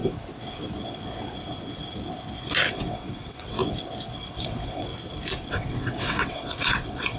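Kitchen knife cutting raw squid against a wooden cutting board, with small wet, squishy sounds of the squid being handled. There is one sharp knock about a third of the way in, then a run of small clicks as the blade meets the board.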